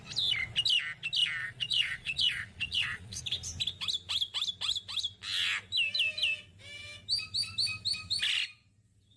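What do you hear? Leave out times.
Javan myna (jalak kebo) singing: loud whistles and sweeping notes.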